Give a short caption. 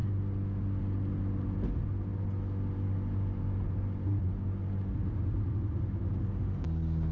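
Honda car's engine and sport exhaust heard inside the closed cabin.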